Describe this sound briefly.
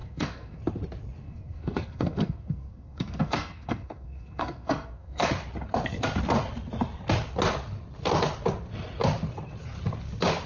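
Irregular sharp clicks and knocks of hard parts being handled and fitted: the handle and latch assembly going onto an LG front-loading washing machine door, and the door frame being moved about on a tabletop.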